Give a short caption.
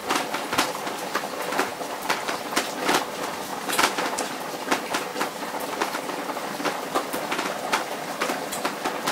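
Heavy rain falling: a steady hiss with many irregular, sharp drop hits spattering through it.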